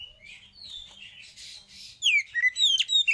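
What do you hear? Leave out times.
Oriental magpie-robin singing: about six loud bursts of rapid, varied whistled and chattering phrases, separated by quieter scattered notes.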